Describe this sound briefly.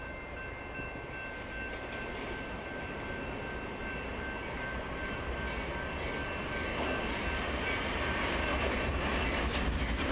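An eastbound CN freight train approaching and its lead diesel locomotive passing.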